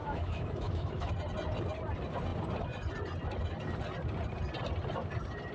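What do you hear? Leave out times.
Steady engine and road noise heard from inside a moving vehicle, with people talking over it.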